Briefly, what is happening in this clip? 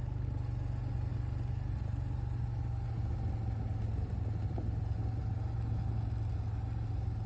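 Honda ATV engine running steadily at an even speed while the quad is ridden.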